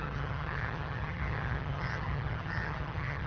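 Crows cawing: a string of short, repeated calls, over a steady low rumble.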